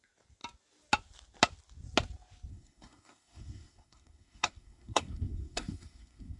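A series of sharp blows from a hand tool striking, about two a second: four strokes, a pause of about two seconds, then three more.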